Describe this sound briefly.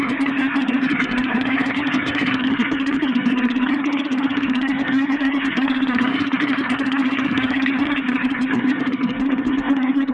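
2002 Polaris XC SP 600 snowmobile's twin-cylinder two-stroke engine idling steadily.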